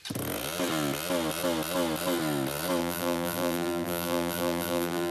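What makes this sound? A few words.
motorcycle engine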